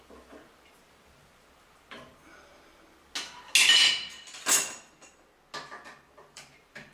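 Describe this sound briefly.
Metal hand tools clinking and knocking as they are handled: a scattered run of separate clicks and clanks, the loudest two.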